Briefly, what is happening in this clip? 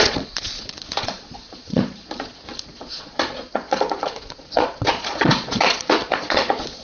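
Crinkling and rustling of a Monster High doll box's cardboard and plastic-window packaging being handled, with irregular sharp knocks as it is moved and set down on the table.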